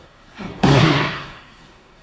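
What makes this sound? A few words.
breakfall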